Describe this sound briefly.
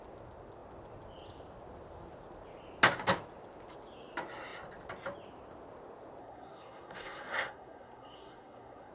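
Metal spoon clinking and scraping against a small metal cooking pot as chili is ladled out onto burgers.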